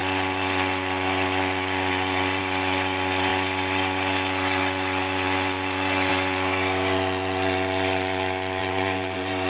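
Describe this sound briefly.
Small petrol outboard motor running steadily at constant speed, driving the boat along.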